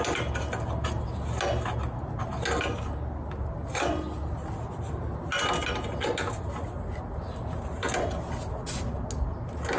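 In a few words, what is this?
pliers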